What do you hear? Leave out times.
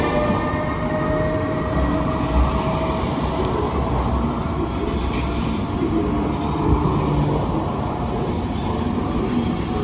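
Passenger coaches of a train gathering speed roll past on the rails: a steady rumble with a few wheel knocks.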